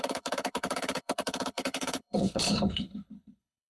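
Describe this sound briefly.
Small hammer striking a metal handle pin set in a wooden knife scale on a steel block: about seven separate taps.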